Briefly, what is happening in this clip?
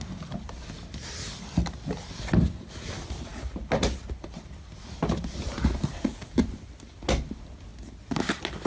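Paperback books being handled and moved about.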